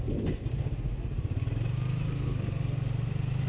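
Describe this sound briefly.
Motorcycle engine running while the bike is ridden, heard from the rider's position, with its pitch rising and falling through the ride.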